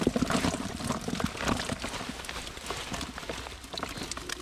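Wet keepnet emptied into a bucket: a steady patter of dripping and splashing water with many small wet slaps as a mass of live fish slides into the bucket.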